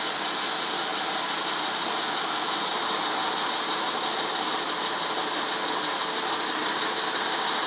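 Steady, high-pitched chorus of insects trilling, a fast even pulsing.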